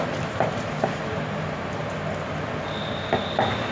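Wire whisk stirring thick flour batter in a plastic bowl: soft mixing sounds with a few faint taps of the whisk against the bowl.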